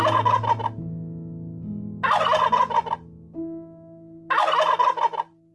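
Tom turkey gobbling three times, each a rapid warbling call of about a second, spaced about two seconds apart.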